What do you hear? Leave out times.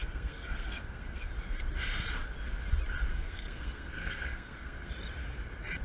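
Gulls calling again and again, short harsh calls.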